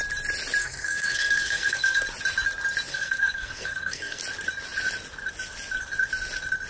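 A bell on a bird dog's collar, ringing continuously and pulsing unevenly as the dog runs through the field.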